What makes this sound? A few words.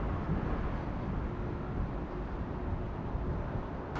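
traffic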